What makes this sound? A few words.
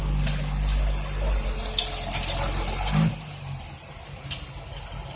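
truck engine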